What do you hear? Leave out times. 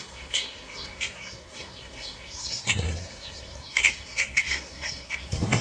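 Small birds chirping in quick, repeated high calls.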